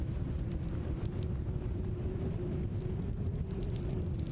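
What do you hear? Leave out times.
Strong wind buffeting the microphone in a steady low rumble, with faint splashing from water falling out of an outdoor beach shower head.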